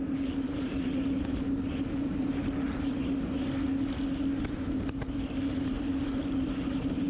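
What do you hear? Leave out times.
Yamaha VX110 WaveRunner's four-stroke engine running at a steady high speed, with wind on the microphone.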